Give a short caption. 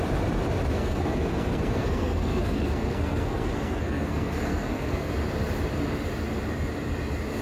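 Freight train of auto rack cars rolling past, with a steady rumble and rattle of wheels on rail.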